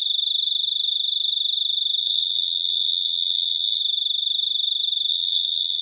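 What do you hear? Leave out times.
Crickets calling.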